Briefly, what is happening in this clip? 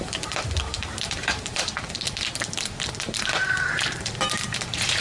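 Whole spices (dried red chillies, cumin, star anise, cardamom, cloves, cinnamon) frying in hot oil in a kadai, crackling with many sharp pops.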